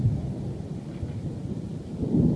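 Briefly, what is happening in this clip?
Rolling thunder.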